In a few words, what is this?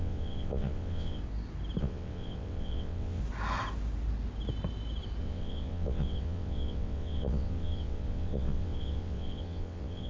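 cricket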